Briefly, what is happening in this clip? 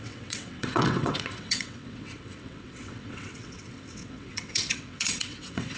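Hands handling a small RC car chassis and its wiring on a workbench mat: scattered small clicks and taps.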